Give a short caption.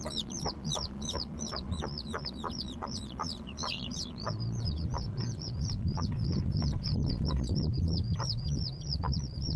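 Newborn chicks peeping.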